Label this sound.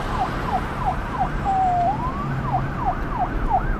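siren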